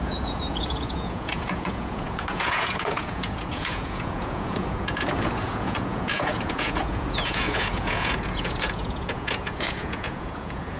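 A Remington Warhawk .22 break-barrel spring-piston air rifle being cocked and readied: a run of metallic clicks and clacks from the barrel hinge and cocking action, then knocks and rattles as the rifle is handled onto the rest. No shot is fired.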